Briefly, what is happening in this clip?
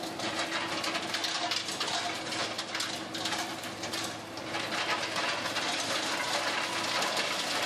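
Heizohack 6-300 drum wood chipper, driven by a Valpadana tractor, chipping crane-fed brush and branches: a dense crackle of snapping, splintering wood over a steady hum, with chips rattling out of the discharge spout.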